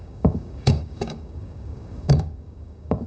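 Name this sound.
knife chopping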